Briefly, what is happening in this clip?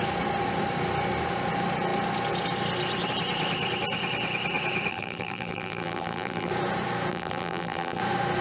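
Metal lathe running with a small boring tool cutting inside the bore of a stainless steel air fitting, a steady machine hum.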